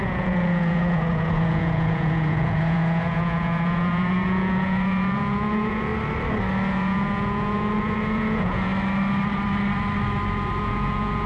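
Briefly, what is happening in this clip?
Superkart's two-stroke racing engine heard from on board at race pace. The engine note repeatedly winds up in pitch and drops sharply as the kart shifts and brakes.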